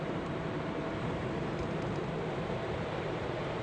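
Claas Lexion combine's engine and cooling fan running steadily, heard close to the rotary radiator screen. The screen had been stuck by wet chaff, which stopped the fan turning and let the engine run hot.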